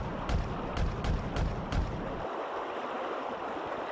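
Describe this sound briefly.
Steady rushing of river water.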